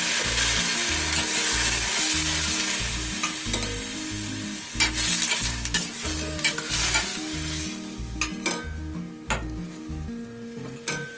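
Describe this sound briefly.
Sliced long green onion and crab sticks sizzling in hot oil in a stainless saucepan.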